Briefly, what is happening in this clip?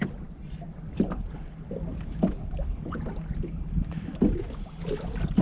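Small waves slapping against an inflatable boat's hull in irregular knocks, over a steady low rumble of wind on the microphone.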